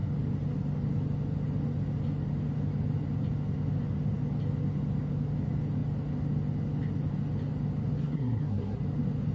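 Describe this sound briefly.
Glassworking torch burning steadily at a lampworking bench: a constant low hum with a rushing noise that does not change.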